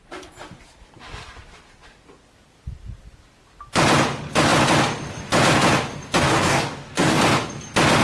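A .50 cal M2 Browning heavy machine gun on a Sherman tank's turret firing seven short bursts of a few rounds each in quick succession, starting about four seconds in.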